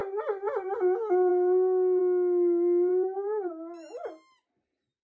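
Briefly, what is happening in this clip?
German shepherd howling.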